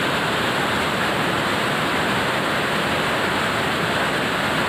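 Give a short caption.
Torrent of muddy floodwater rushing and cascading over steps, a loud, steady rush of water.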